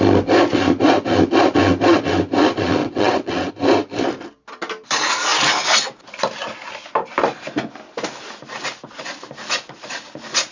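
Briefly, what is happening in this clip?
Hand saw cutting through a wooden board in quick, even strokes.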